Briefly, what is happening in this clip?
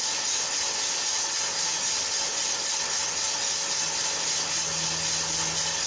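Aillio Bullet drum roaster running with a charge of coffee beans tumbling in the rotating drum: a steady, rhythmic rustle over the fan.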